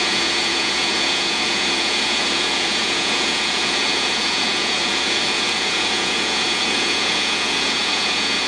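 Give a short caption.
Ninja countertop blender running steadily, blending mint chocolate chip ice cream and milk into a milkshake.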